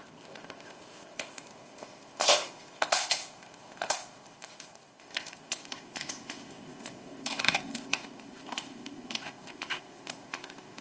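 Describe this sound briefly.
Irregular small clicks, taps and scrapes of hand assembly: wall-bed hardware being handled and fitted into the upper link pivot hole, and a hex key turning a bolt in a black pivot bracket.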